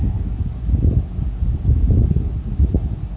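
Pencil drawing short strokes on paper, an irregular run of low scratches with a few light taps.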